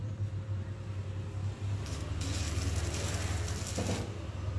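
Electric arc welding on the truck's bumper bracket: a steady electrical hum, then from about halfway through the arc crackling and hissing loudly, with a short break near the end.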